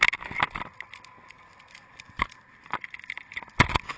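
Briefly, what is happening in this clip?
Muffled underwater sound picked up through a GoPro's waterproof housing lowered on a fishing line.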